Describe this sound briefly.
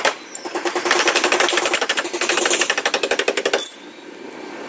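Steel body hammer rapidly tapping the dented sheet-metal wheel-arch lip and sill, with the panel ringing.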